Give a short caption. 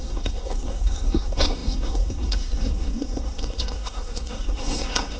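A person eating pork ribs and rice by hand, with wet chewing and lip smacks making many short, sharp clicks.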